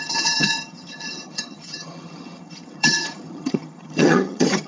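Pieces of scrap metal clanking against each other. The first strike rings on for over a second, a second ringing clank comes about 3 s in, and a louder, duller knock with a few smaller ones follows near the end.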